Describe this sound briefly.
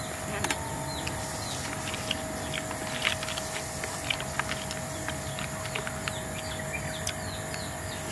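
Snail eating at a metal tray: scattered short clicks and taps of snail shells and a spoon, over a steady outdoor background of insects and bird chirps.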